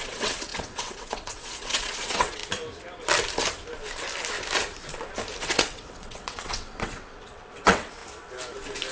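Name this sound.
plastic wrap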